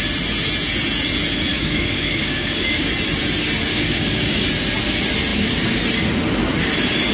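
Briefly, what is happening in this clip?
PP/HDPE monofilament extrusion line running.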